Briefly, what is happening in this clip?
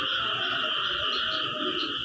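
A faint, steady background chorus of calling animals, high-pitched and unbroken.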